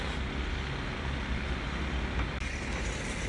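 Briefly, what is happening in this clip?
Tracked excavators' diesel engines and hydraulic machinery running steadily on a demolition site, a continuous rough mechanical noise with a deep rumble.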